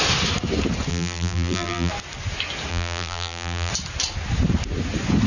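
Rain falling with a steady hiss, with wind and handling rumble on the microphone and a few small clicks and rustles.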